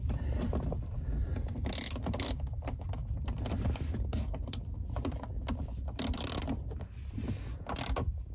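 Hand ratchet and socket tightening a nut, clicking in several short bursts with single clicks between.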